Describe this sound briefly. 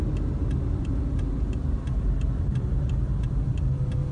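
Toyota sedan engine and road rumble heard from inside the cabin while driving.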